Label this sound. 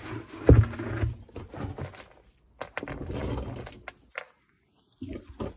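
car wheel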